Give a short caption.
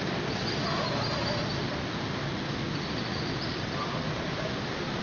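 Steady rush of river current running over shallow riffles.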